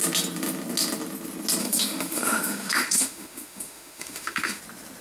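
Stale gasoline trickling from a chainsaw's fuel tank into a plastic gas can, with small drips and clicks. The trickle stops about three seconds in, leaving only a few light handling clicks.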